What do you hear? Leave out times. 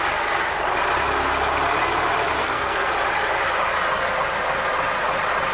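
MTZ-80 tractor's four-cylinder diesel engine running steadily just after being started, heard from inside the cab.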